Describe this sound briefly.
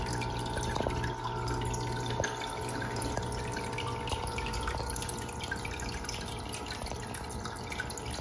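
Aquarium filter running, with water trickling and bubbling back into the tank in a fine continuous patter. A faint steady hum sits underneath.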